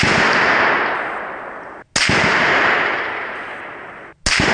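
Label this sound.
rifle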